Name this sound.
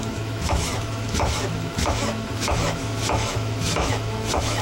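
knife chopping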